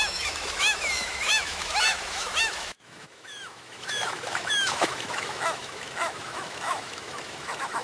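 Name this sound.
bird flock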